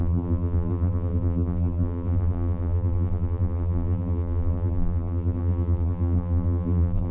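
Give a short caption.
Steady road and engine noise inside a moving car's cabin, deep and even throughout.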